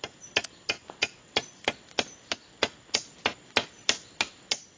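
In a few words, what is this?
wood chopping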